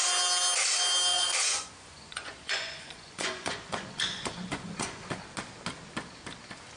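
Two-post vehicle lift raising the truck: its motor hums steadily while the safety locks clack about every 0.7 seconds, and it stops about two seconds in. After that, scattered light metallic clicks and taps come from a wrench working the oil drain plug.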